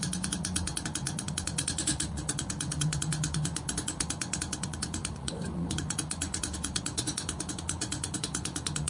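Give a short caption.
Steel palette knife scraping and smearing thick acrylic paint on a flat board, giving runs of rapid, sticky clicks that come and go.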